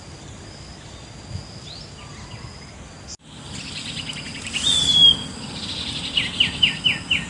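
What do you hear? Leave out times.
Insects chirring steadily with an evenly pulsing high call, with occasional bird calls.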